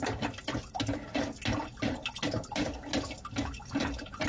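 White plastic mounting nut being threaded by hand onto a soap dispenser's shank: a run of irregular light clicks and scrapes, about three a second.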